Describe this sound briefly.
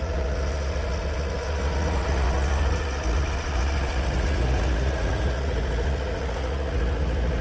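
Diesel engines of a Takeuchi TL240 compact track loader and a skid steer running steadily, a constant deep engine drone.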